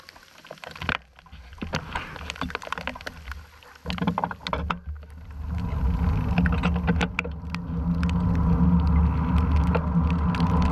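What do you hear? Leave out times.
Heavy rain: a dense run of sharp ticks from raindrops striking the camera's housing, over a faint rain hiss.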